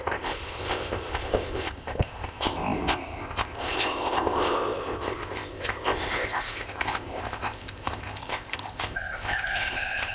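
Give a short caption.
Close eating sounds: chewing and slurping of jjamppong noodles and rice, with chopsticks clicking against metal plates.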